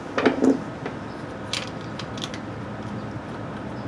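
A few light clicks and taps as the plastic and metal housing of a bullet IP camera is handled and the screws in its back are taken out.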